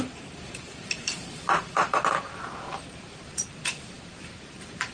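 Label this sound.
pump parts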